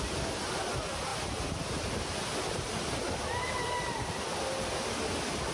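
Tirathgarh waterfall's falling water: a steady, dense rush of water crashing into the plunge pool, heard through the camera's own microphone after a brief dropout at the start. Faint distant voices are heard about halfway through.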